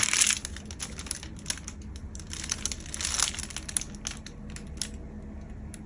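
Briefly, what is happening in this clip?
Clear plastic packaging crinkling and rustling as a handbag is unwrapped and handled, in intermittent bursts of crackles.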